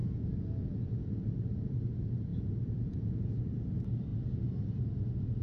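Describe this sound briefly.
Steady low cabin roar of a jet airliner in descent: engine and airflow noise heard from inside the cabin.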